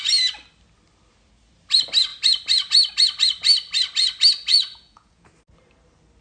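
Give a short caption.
Brazilian teal whistle calls, sounded as a lure to draw the ducks in.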